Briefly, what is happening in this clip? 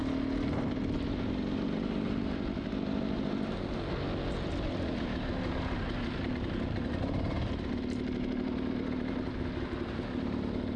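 Motorcycle engine running steadily under way.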